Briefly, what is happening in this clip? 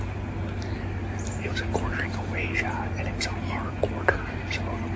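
A man whispering close to the microphone, with a steady low hum underneath.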